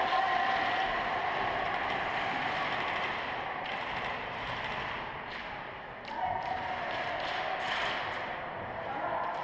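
Airsoft guns firing during a game: sharp taps and thumps over a steady background din, with the taps bunched between about four and a half and eight and a half seconds in.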